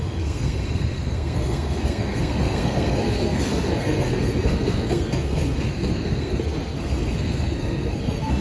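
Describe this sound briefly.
Norfolk Southern freight train of covered hoppers and tank cars rolling past close by: steel wheels rumbling on the rails with a steady clickety-clack over the rail joints.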